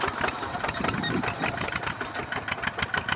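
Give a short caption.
Single-cylinder diesel engines of two-wheel walking tractors hauling trailers loaded with rice sacks, chugging with a fast, even putter, with a few brief louder swells as the nearest tractor passes.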